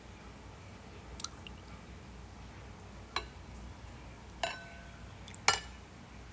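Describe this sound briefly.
A metal spoon clinking against small ceramic bowls as dipping sauce is ladled and stirred.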